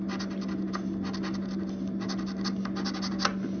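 A coin scratching the latex coating off the bonus-game spots of a scratch-off lottery ticket in a rapid series of short strokes.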